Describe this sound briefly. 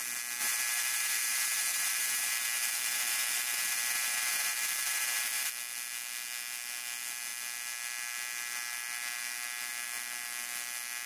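AC TIG welding arc on cast aluminium, a steady loud buzz, welding a broken lug back onto a clamp.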